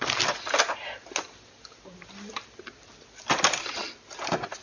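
Packaging being handled: crinkly rustling and rubbing in short bursts, one near the start, one about three and a half seconds in, and another at the end.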